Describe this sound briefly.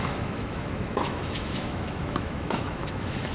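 Tennis ball struck by rackets during a doubles point: a serve.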